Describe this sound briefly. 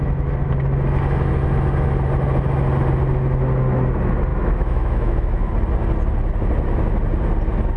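Light aircraft's piston engine and propeller running steadily at low power.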